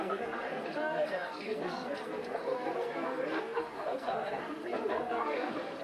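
Many people talking at once: steady overlapping chatter of a roomful of guests.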